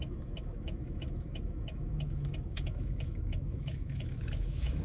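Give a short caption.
Inside a moving car's cabin, the engine and tyres make a steady rumble.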